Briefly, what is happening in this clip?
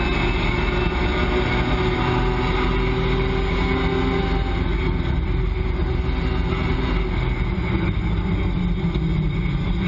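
Race car engine heard from inside the cockpit, running hard at high revs along a straight.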